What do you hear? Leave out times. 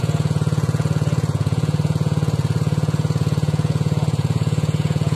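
Small engine running steadily as it drives the water pump that feeds the hand-turned drill pipe of a manual well-boring rig.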